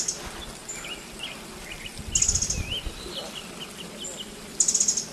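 Bewick's wren giving a run of short, quick chipping notes, an excited call. A very high, brief buzzy rattle comes twice, about halfway and near the end.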